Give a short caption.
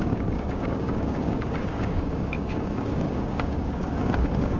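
Rain falling with scattered sharp drips and ticks over a steady low rumble.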